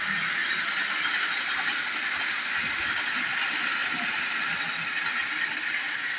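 Battery-powered toy train engine running along plastic track, pulling a string of trucks: a steady whir of the small gear motor with a light rattle of wheels on the track.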